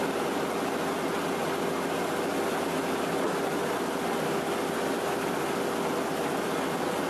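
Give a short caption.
Frick 00 circular sawmill running idle between cuts: the blade and its drive spin freely with a steady, unchanging hum and no wood in the cut.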